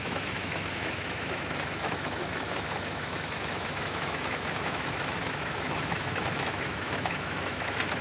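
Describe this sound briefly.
Steady rain falling.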